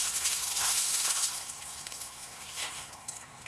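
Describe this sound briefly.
English bulldog giving short high whines and yips while she scrabbles through a bush and dry leaf litter.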